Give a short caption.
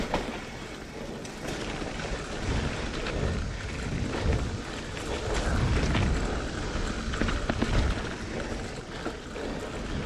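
Mountain bike (GT Aggressor Pro) ridden along a dirt singletrack: wind buffeting the camera microphone and tyres rolling on dirt, with frequent rattles and knocks from the bike over bumps.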